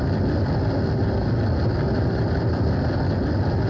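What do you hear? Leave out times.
A loud, steady drone of heavily distorted guitar effects from a pedalboard: a dense, engine-like wash with no breaks or distinct attacks.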